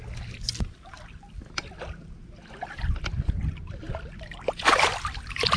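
Shallow water splashing as a released white bass kicks away from the hand: one loud splash about four and a half seconds in and another about a second later.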